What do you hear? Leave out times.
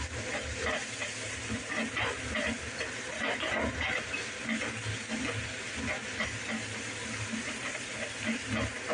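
Wooden spatula stirring and scraping onion-tomato masala in a metal kadai, with irregular scrapes over a steady sizzle of the masala frying in oil.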